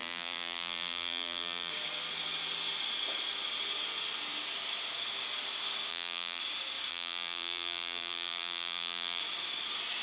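Gas torch flame hissing steadily as it heats the refrigerant pipe beside a refrigerator's compressor during a brazing repair.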